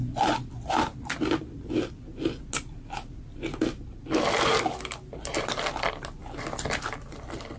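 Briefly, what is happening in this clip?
Crunchy snack food being bitten and chewed, in irregular crisp crunches that come in short clusters with quieter gaps between.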